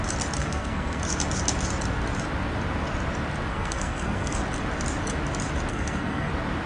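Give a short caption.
Wire balloon whisk stirring whipping cream into cheesecake batter in a glass bowl.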